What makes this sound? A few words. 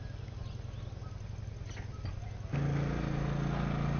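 motorcycle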